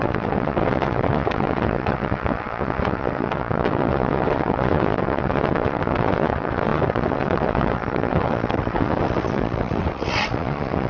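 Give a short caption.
Steady wind and road noise from a moving car, mixed with a Kansas City Southern freight train's locomotives and gondola cars running alongside.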